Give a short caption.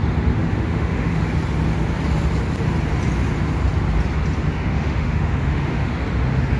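Steady road traffic on a busy city street.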